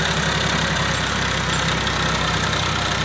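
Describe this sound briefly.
Massey Ferguson 1035 DI tractor's three-cylinder diesel engine running steadily under load while pulling a tined cultivator through ploughed soil.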